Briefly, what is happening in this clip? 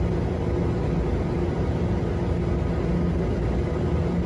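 Steady mechanical hum with a low rumble and a few held tones, unchanging throughout.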